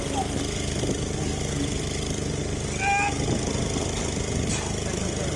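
A steady low engine drone. A short raised voice comes in about two and a half seconds in.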